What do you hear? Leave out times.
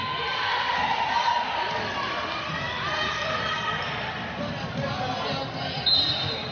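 Basketball game in a gym: the ball bouncing on the hardwood, sneakers squeaking and indistinct voices from players and spectators in the echoing hall.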